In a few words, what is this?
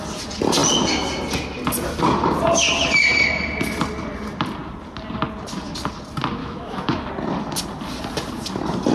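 tennis ball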